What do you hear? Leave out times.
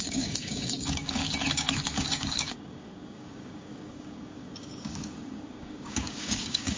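A wire whisk beating soft cream cheese in a glass Pyrex measuring jug. Its wires click and scrape against the glass in quick strokes, in bouts with short pauses.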